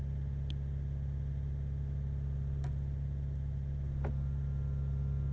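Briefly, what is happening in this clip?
Kubota KX057-5 mini excavator's four-cylinder diesel engine running steadily, with a few sharp knocks.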